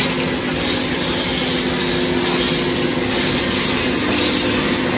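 Egusi soup simmering in a pot on low heat: a steady hiss with irregular bubbling, over a steady low hum.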